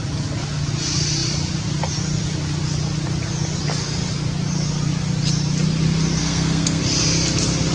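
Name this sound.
vehicle engine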